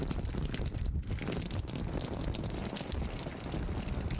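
Wind buffeting the microphone: a loud, steady rush with heavy low rumble and crackle.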